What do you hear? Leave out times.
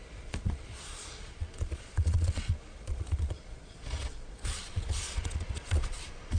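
Typing on a computer keyboard in short bursts of keystrokes.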